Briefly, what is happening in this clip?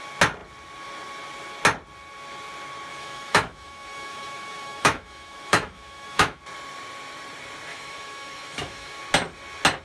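Hand hammer striking red-hot rebar on a small cast-iron anvil.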